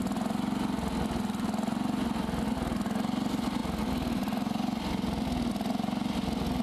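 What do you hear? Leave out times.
The 10 hp engine of a 1960s Bolens 1050 garden tractor running steadily.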